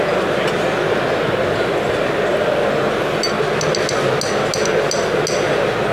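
Bar glassware clinking as a bar spoon works in a glass: a quick run of about a dozen light, ringing clinks in the second half, over a steady murmur of hall noise.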